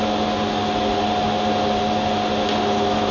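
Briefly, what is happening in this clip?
Dark horror-score drone: a steady low hum under a held higher tone.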